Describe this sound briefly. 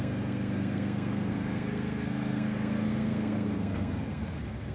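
The engine and road noise of a moving road vehicle, heard from inside the cabin.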